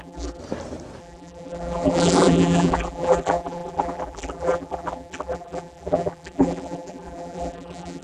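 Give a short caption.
Close-miked chewing and wet mouth sounds of a person eating rice and egg curry by hand, with the squish of fingers mixing rice into curry on a steel plate. Many small crackles and clicks.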